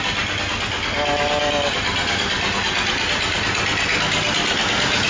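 Vỏ lãi longtail boat engines running at speed, a steady loud engine drone with no breaks.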